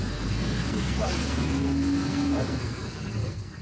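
Street traffic noise with a vehicle engine running close by, a steady low hum under even road noise. Faint voices come and go.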